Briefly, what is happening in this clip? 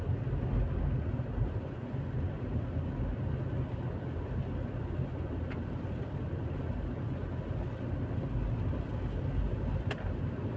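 Steady road noise heard inside a car driving through heavy rain: tyres on the wet road and rain on the car over a low, even drone.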